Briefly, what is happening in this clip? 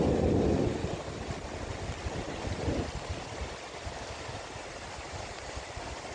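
Wind gusting in a heavy rainstorm, buffeting the microphone in low rumbling swells over a steady hiss of rain.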